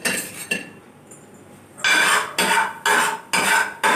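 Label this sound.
spoon in pan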